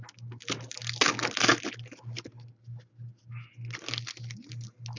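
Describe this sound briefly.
Foil wrappers of Panini Prizm football card packs being torn open and crumpled by hand: repeated bursts of crinkling and tearing foil over a steady low hum.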